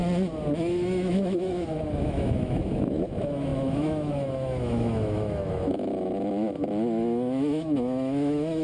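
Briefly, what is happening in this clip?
Yamaha YZ125 two-stroke single-cylinder dirt bike engine, close up, revving hard and falling off over and over as the bike accelerates, shifts and slows around a motocross track, the pitch climbing and dropping several times.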